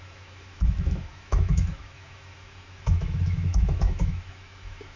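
Typing on a computer keyboard: key clicks with dull low knocks, in short runs, the longest starting about three seconds in.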